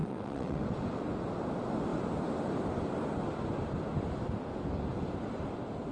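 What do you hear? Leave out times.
Surf breaking on a sandy beach, a steady rush of waves.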